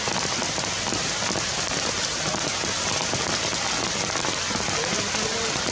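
Steady rain falling on forest foliage: a dense, even hiss with many sharp drop ticks.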